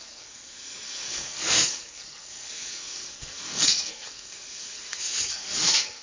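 Sand hissing and spraying off a trampoline mat as a barefoot jumper lands in it, three times about two seconds apart, with softer rustling and faint low thuds in between.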